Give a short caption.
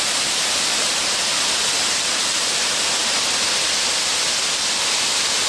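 Large waterfall with a heavy flow: a loud, steady, even rush of falling water.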